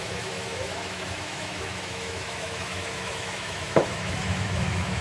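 Sliced vegetables and chicken sizzling in a frying pan, with a single sharp metal clink about four seconds in as the metal whisk knocks against the steel saucepan.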